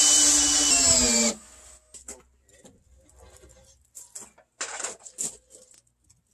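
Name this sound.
power tool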